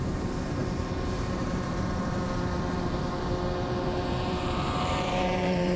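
Electric pusher propeller of a scratch-built R/C foam plane, driven by an E-max CF2822 brushless outrunner motor, buzzing steadily and growing louder as the plane flies in and passes close by near the end, its pitch dropping as it goes past.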